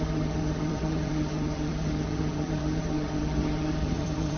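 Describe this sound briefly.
Steady, faint electrical mains hum with a light hiss underneath, from a VHS tape transfer playing a blank stretch.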